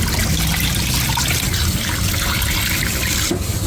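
Kitchen tap water running and splashing over a whole tilapia as it is rinsed by hand in a stainless steel sink; the water sound stops about three and a half seconds in.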